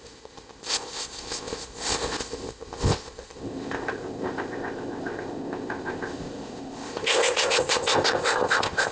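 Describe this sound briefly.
Hand tools working on a car's wheel hub.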